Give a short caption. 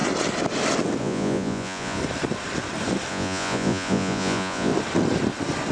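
Tractor diesel engine running steadily under load, pulling a plough through the soil.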